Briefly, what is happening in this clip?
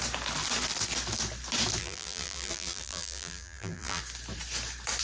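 Protective plastic film being peeled off the glossy top panel of a Prusa Core One enclosure: a fingernail picks at the corner in small scattered clicks.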